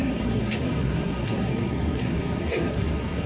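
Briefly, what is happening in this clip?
Steady low rumble of engines and tyres in slow, congested traffic among heavy trucks.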